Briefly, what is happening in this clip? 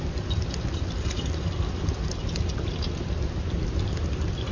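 Coffee being poured from a glass French press into a metal cup: a faint trickle of liquid, with a few light clicks.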